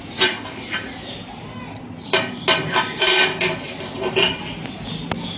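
A metal coin being handled and tapped, giving a series of sharp metallic clinks with brief ringing. A few come singly early on, then a quick cluster in the middle, where the loudest rings longest.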